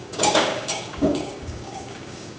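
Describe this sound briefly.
A handful of light knocks and clicks from a drinking glass being fetched and handled in a kitchen.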